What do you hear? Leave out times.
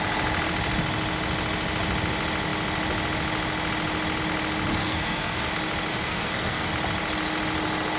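John Deere 2038R compact tractor's diesel engine running steadily under backhoe work, with a few brief knocks as the bucket digs muck and lily pads.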